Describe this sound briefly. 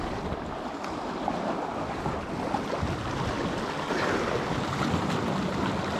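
Sea surf washing against the shore with wind, a steady even rushing noise.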